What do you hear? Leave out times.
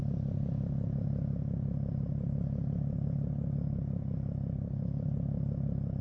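Nissan 370Z's 3.7-litre V6 through a Tomei Expreme Ti titanium exhaust.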